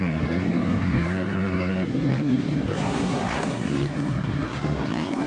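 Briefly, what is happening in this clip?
Motocross bike engines revving hard and falling back as riders race over the track, the pitch swinging up and down with throttle and gear changes, in a string of short clips.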